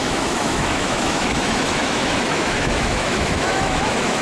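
Shallow mountain river rushing and splashing over boulders: a steady, even roar of running water.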